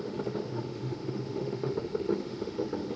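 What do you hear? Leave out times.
Falcon 9 rocket's first-stage engines during ascent, a steady low rumble with faint crackle.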